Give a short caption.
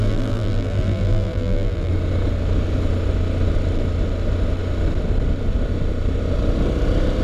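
Honda NC750X's parallel-twin engine running while riding.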